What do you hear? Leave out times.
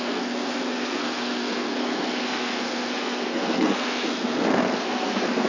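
Small motorboat under way: the engine's steady hum under wind buffeting the microphone and water rushing along the hull.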